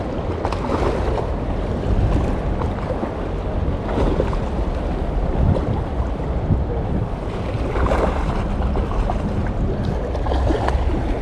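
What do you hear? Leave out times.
Steady rush of river water, with wind buffeting the microphone and a few faint knocks.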